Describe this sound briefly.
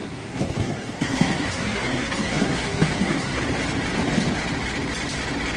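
Miniature model passenger train running along its track.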